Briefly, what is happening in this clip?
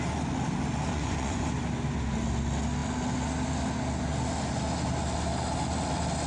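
Heavy diesel construction equipment running continuously under working load, its engine note rising and falling.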